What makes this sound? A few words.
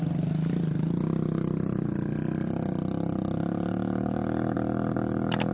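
motorcycle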